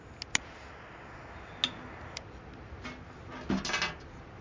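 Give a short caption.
Metal clatter and a run of sharp clicks as the side-opening metal-and-glass housing of a small paraffin oil-lamp stove is opened and handled to light its wick.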